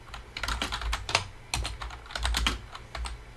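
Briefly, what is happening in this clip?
Typing on a computer keyboard: irregular runs of keystroke clicks with short pauses between them, over a faint steady low hum.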